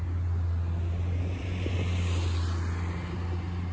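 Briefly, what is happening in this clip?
Diesel engine of a single-deck bus pulling away and passing close by.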